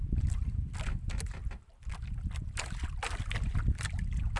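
Wind rumbling on the microphone, dropping out briefly about two seconds in, with a run of small clicks and taps as hands twist and fit a small green LED squid-fishing light against bamboo slats.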